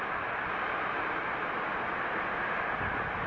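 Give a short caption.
Long freight train rolling past in the distance, its wheels on the rails giving a steady, even noise with no horn or engine note standing out.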